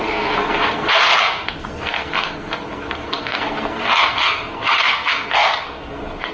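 Loud open-mouthed gum chewing: wet smacking and clicking mouth sounds in irregular bursts, loudest about a second in and again around four to five and a half seconds in.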